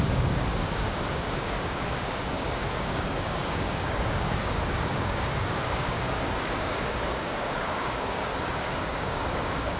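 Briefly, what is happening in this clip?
Steady rain falling during a thunderstorm.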